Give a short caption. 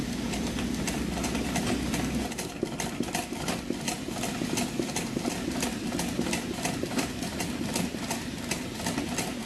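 Sewing machine running steadily for free-hand machine embroidery, its needle stitching through hooped fabric in a fast, even clatter over a motor hum.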